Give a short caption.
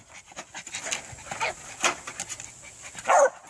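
A dog whining and yipping in short, quick bursts, excited at a lizard it has scented hidden in a junk pile.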